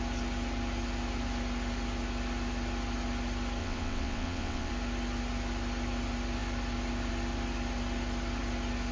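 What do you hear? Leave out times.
Steady machine hum: a low drone with a few steady tones over an even hiss, unchanging throughout.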